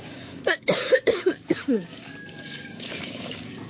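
A woman coughing in a short fit of several coughs in the first half, followed by a faint steady hiss.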